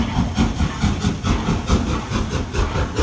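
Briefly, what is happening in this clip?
Steam train running.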